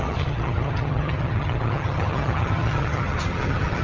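A motor vehicle engine running steadily with a low hum that grows a little louder about a second in.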